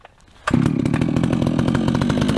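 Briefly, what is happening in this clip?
Holzfforma G660 two-stroke chainsaw with a Bulletproof Performance aftermarket muffler, cutting into a large tree trunk.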